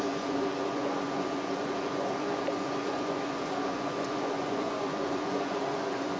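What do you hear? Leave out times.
Steady hum of running machinery: a constant low tone with a fainter higher one over an even hiss.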